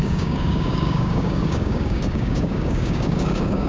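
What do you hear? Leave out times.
Bajaj V15 motorcycle's single-cylinder engine running as the bike rides along.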